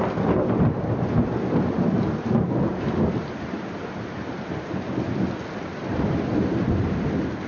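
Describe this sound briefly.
Thunder rolling over steady heavy rain.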